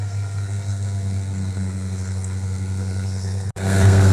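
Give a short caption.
Engine of a tracked paddy-field machine running steadily, a low throbbing hum.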